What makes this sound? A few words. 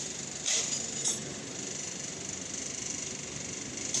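hammer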